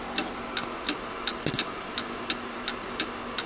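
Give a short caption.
Seth Thomas 89 AL key-wound tambour chime clock movement ticking steadily and evenly as the pendulum escapement runs.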